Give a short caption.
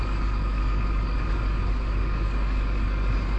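Chenglong heavy truck's diesel engine running steadily with road noise, heard from inside the cab while driving.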